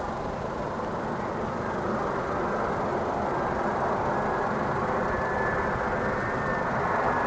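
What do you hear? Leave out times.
Boeing 767-300ER freighter on final approach, its twin jet engines a steady rumble that grows gradually louder as it comes closer.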